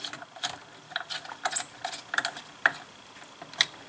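Small, irregular clicks and ticks of wires being worked into the screw-terminal block of a CNC controller's breakout board, a dozen or so light snaps, two of them louder, about 1.5 and 3.6 seconds in.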